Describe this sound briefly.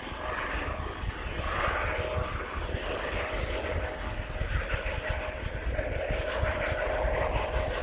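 Eurocopter Dauphin police helicopter with a fenestron tail rotor in flight.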